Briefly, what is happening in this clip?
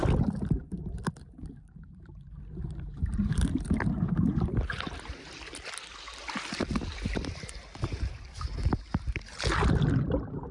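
Swimming-pool water splashing and sloshing around a camera that dips below the surface, with muffled underwater gurgling and rumble between irregular splashes.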